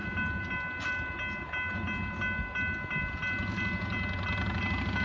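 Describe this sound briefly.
Railroad grade-crossing warning bell ringing with a steady, multi-tone ring over the low rumble of a freight train's cars rolling away.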